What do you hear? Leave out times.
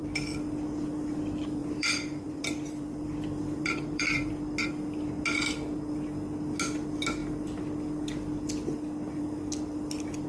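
Metal spoon and fork clinking and scraping on a ceramic plate in scattered sharp clicks, over a steady low hum.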